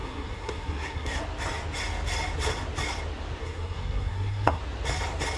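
A coffee distribution tool turned on a dosed espresso portafilter: metal rubbing and scraping against the basket in a string of short strokes. About four and a half seconds in there is one sharp click as a tool is set onto the portafilter, then a few more scraping strokes.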